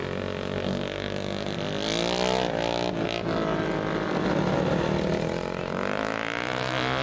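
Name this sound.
motorcycle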